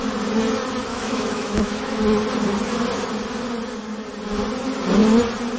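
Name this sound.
honeybee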